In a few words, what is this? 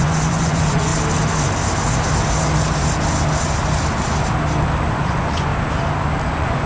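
background hum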